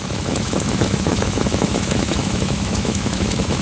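Steady rain falling, a dense patter of many separate drops at an even level.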